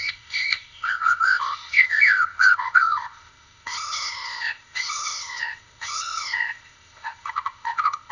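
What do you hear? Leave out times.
Black-throated laughingthrush (poksay hongkong) singing: a long, varied run of loud whistled phrases of rising and falling notes. Fast repeated note series are mixed with a few harsh chattering calls.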